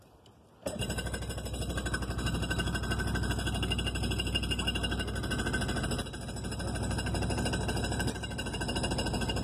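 Arctic Cat Tigershark 770 jet ski's two-stroke engine starts suddenly about a second in and runs steadily on its trailer, out of the water, with a brief dip in level about halfway through.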